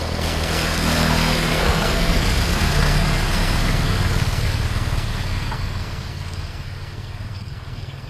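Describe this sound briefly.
Motor vehicles passing, their engine noise swelling and fading several times.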